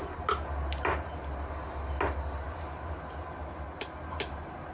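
Five light clicks and knocks, the sharpest about a second in, from a Nespresso Aeroccino's stainless steel milk jug against a ceramic mug as frothed milk is poured into coffee, over a steady low hum.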